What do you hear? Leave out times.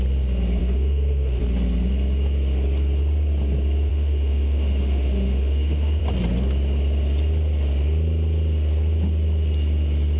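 Jeep engine pulling the vehicle up a steep trail, heard from inside the open-top Jeep. The engine runs steadily.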